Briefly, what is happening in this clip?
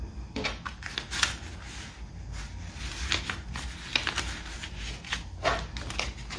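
Paper rustling and swishing as hands turn and unfold the thick layered pages, pockets and tags of a handmade junk journal, in irregular strokes with a few light taps.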